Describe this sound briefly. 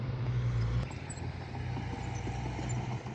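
Diesel engine of a small Komatsu crawler bulldozer running steadily under load while it pushes soil.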